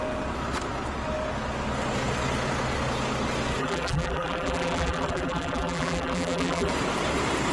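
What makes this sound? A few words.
truck engine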